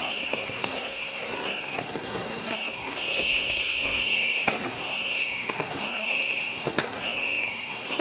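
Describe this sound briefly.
Fireworks going off overhead.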